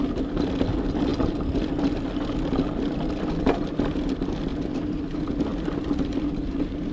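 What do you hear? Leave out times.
Mountain bike rolling along a loose sand-and-dirt trail: tyre and drivetrain noise with a steady hum, over scattered small clicks and rattles from the bike.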